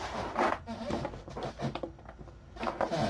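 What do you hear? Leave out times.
A man muttering quietly to himself between takes, mixed with the handling noise of a cardboard board-game box being picked up and held.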